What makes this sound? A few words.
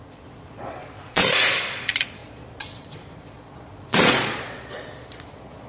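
air pistol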